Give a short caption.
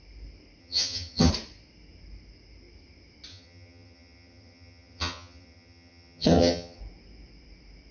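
Oxyfuel torch being readied and lit to heat a steel cutter for hardening.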